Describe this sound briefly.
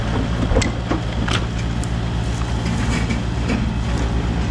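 Kubota KX080 excavator's diesel engine running steadily while its bucket breaks and moves concrete, with cracks, knocks and scraping of broken concrete at intervals.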